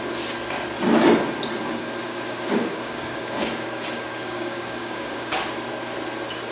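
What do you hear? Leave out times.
A few light knocks over a steady shop hum.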